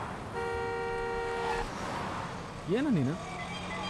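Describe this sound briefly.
Busy city street traffic: engines of buses, cars and motorbikes running.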